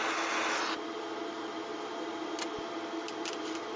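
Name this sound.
rope handling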